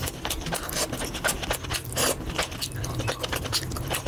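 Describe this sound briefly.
Close-miked eating sounds played at double speed: rapid wet chewing, lip smacks and clicks as mutton curry and rice are eaten by hand, with squelches of fingers mixing rice into the curry.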